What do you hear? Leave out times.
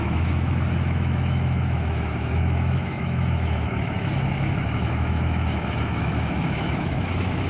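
Mitsubishi Fuso six-wheel dump truck's diesel engine running loudly and steadily.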